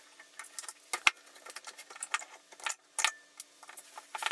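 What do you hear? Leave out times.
Steel and cast-iron parts of a 1930s Stanley Bailey No. 4 hand plane clinking and clicking as it is taken apart by hand: many irregular metallic clinks and knocks as parts are handled and set down.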